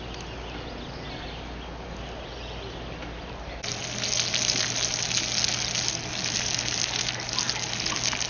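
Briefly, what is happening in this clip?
Chicken sizzling on a hot griddle over a wood fire, pressed flat under an iron skillet.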